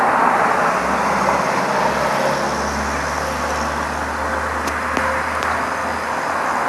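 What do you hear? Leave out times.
Caterpillar asphalt paver's diesel engine running steadily.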